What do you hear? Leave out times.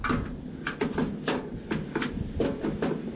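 Scattered clicks and knocks of hand work and tool handling on the truck, over a steady background hiss.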